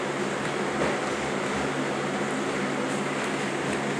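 Steady hiss with a faint low hum and no distinct events: room tone.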